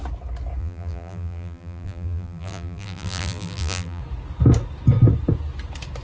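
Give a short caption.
Knocks and clatters of a bowl and a bunch of grapes being handled in a stainless-steel sink.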